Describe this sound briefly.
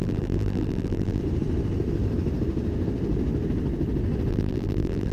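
Helicopter in level flight heard from inside the cabin: a steady, loud, low-pitched rotor and engine drone that does not change.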